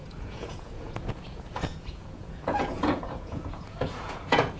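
A few faint, brief scrapes and knocks of a spoon and dishes as food and salsa are served onto a plate, the loudest near the end.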